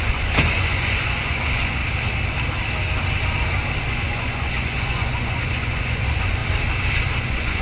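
Steady drone of a sport-fishing boat's engine under way, with water rushing past the hull and one brief knock about half a second in.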